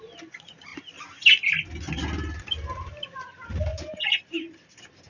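Budgerigars chirping in short scattered bursts, the loudest about a second in, with dull wing flutters as birds fly about.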